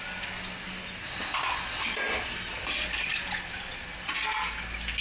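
A steel ladle stirring thin tamarind curry in an aluminium pan: the liquid sloshes, and the ladle clinks and scrapes on the pan a few times, sharpest about two seconds in.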